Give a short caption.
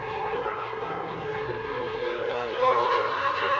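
A pack of mini sprint race cars running laps on a dirt oval.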